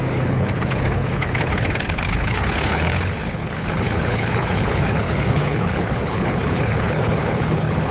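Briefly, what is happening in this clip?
Avro Lancaster bomber's Rolls-Royce Merlin V12 engines running, a steady propeller drone with a low hum.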